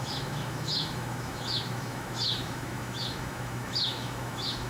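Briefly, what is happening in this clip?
A bird chirping over and over.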